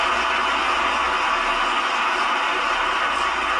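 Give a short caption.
A large audience applauding in a hall.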